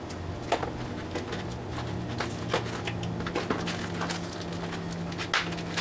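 A small paper-and-plastic mail packet being handled and torn open by hand: bouts of rustling and crinkling broken by sharp clicks and crackles, the loudest about five and a half seconds in.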